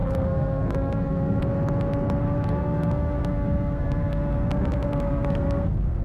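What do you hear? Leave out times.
Sport motorcycle engine running hard at steady high revs.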